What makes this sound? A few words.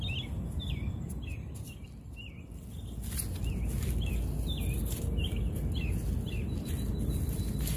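bird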